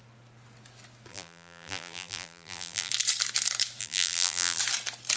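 Plastic wrapper of a trading card pack being torn open and crinkled. Dense crinkling starts about halfway in, after a few soft clicks of handling.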